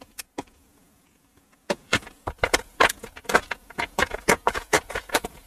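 HP laptop's plastic case being handled and turned over on a desk: from about two seconds in, a run of irregular sharp clicks and knocks as the body and lid are moved and opened.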